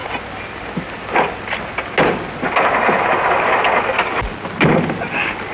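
Two car doors of a vintage touring car slammed shut, about two and a half seconds apart, with a lighter knock before the first and a rustle of movement between them.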